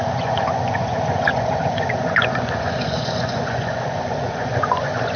Recorded using Hydrophone, high-tide.
London, UK, 28 January